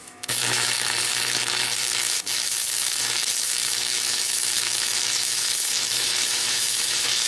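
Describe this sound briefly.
Stick-welding arc crackling and sizzling on a lawn tractor transaxle's differential gear, welding it solid to lock the differential.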